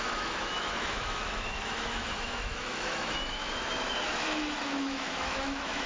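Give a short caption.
Cat 972M wheel loader working, its reversing alarm beeping steadily at one pitch.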